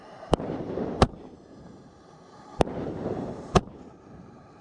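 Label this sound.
fireworks cake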